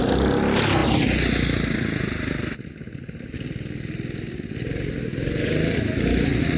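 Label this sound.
go-kart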